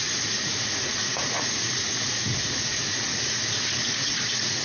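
Steady background hiss with a few faint, light clicks and scrapes from a metal portion scoop working in batter and against a muffin tin.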